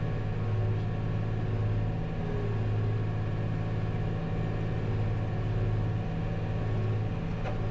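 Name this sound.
tractor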